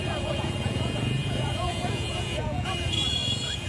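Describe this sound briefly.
Street crowd of many voices shouting and talking at once, with motorcycle engines running underneath.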